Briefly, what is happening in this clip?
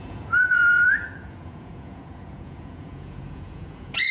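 Alexandrine parakeet calling.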